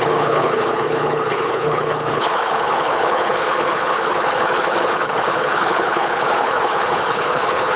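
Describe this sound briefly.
Milling machine running with a gear cutter turning on its arbor.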